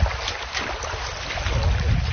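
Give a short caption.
Wind buffeting the microphone with a low rumble, over the hiss of shallow running water, with scattered clicks and small splashes of feet wading over stones.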